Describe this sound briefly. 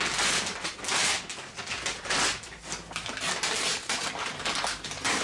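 Brown paper shipping bag being crumpled and torn open by hand, with continuous crinkling and ripping.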